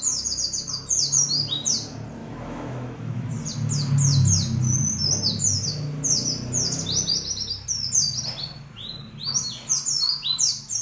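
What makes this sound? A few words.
white-eye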